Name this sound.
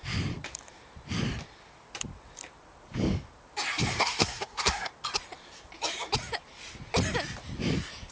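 cough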